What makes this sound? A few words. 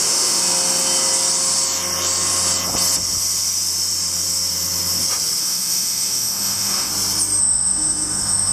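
air compressor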